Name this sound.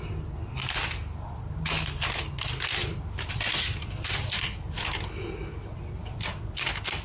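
cat toy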